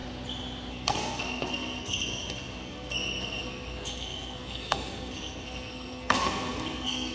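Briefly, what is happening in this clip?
Badminton rally.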